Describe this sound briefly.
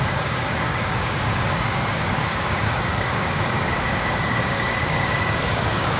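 Steady drone inside a Bombardier CRJ's cockpit.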